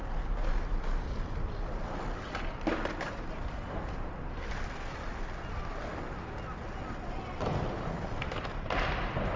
Binckhorst, Laak, The Netherlands - skater kid
skateboarder recorded with sennheiser ME-66 and computer